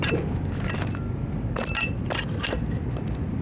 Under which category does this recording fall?
Sound effects > Other